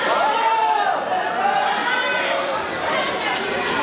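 Chatter of many overlapping voices in a large sports hall, with people calling out over it during the first second.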